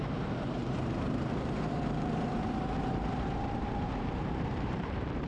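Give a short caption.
Go-kart engine heard onboard, running hard, its pitch rising and falling again and again as the driver accelerates out of corners and lifts off into them.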